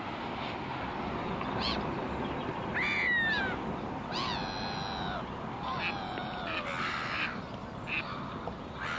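Birds giving a series of harsh calls, several falling in pitch, starting about one and a half seconds in, over a steady hum of distant traffic.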